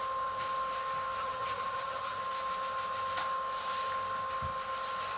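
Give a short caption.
A steady high-pitched whine with a fainter lower tone beneath it, under faint rustling and a few light ticks as linen canvas is folded and handled at the stretcher's corner.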